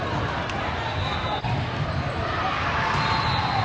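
Indoor volleyball game ambience in a large gym: a steady murmur of spectators' and players' voices with a few sharp smacks of the volleyball being played. The sound briefly drops out about one and a half seconds in.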